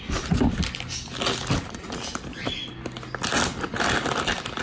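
Hands squishing slime and handling plastic over a plastic bin: irregular wet crackling and crinkling, with louder bursts about half a second in and again about three and a half seconds in.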